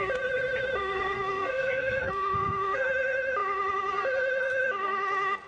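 Ambulance's two-tone siren from an approaching ambulance, alternating a high and a low note about every two-thirds of a second. It cuts off suddenly about five and a half seconds in.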